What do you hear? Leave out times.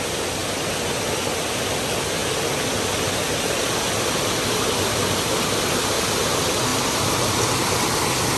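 Amruthadhara waterfall: water pouring over rock in a steady rush, the falls running at low flow.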